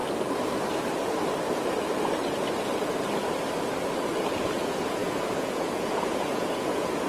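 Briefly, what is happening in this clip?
Steady rushing of a small waterfall and stream pouring into a rock pool, with people's hands splashing the water.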